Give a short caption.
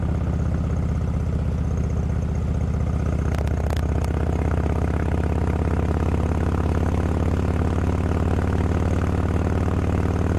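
Motorcycle engine running steadily at an even pitch.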